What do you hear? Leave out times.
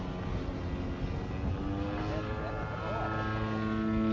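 Propeller-driven radio-controlled aerobatic model airplane flying overhead, its engine note slowly rising and falling in pitch and loudness as it manoeuvres, loudest in two long passes.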